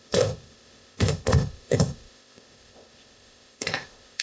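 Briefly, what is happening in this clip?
Computer keyboard keys struck one at a time as a short code is typed.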